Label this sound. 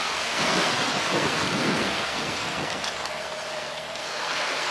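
wind and surf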